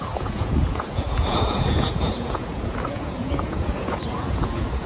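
Outdoor walking sound on a handheld phone: a steady low rumble of wind and handling on the microphone, with faint scattered footstep clicks and a short distant sound about a second in.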